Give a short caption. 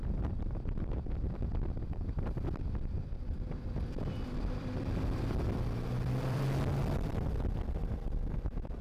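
Toyota 3.4 L 5VZ-FE V6 running under load as the truck is driven. The engine note climbs and drops several times as it accelerates and shifts. It is burning off Sea Foam intake cleaner, which sends thick white smoke out of the exhaust.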